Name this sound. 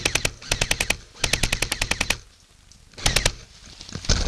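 airsoft gun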